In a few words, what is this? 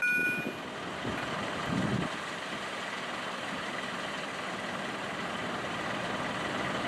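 railbus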